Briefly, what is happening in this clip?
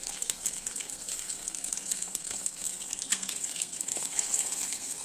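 Oil sizzling and crackling steadily in a nonstick frying pan as egg-coated stuffed boiled eggs fry.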